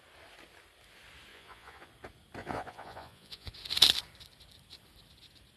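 Scattered crunches and clicks, the loudest a single sharp click about four seconds in, as of a hiker's footsteps and movement on dry, stony ground.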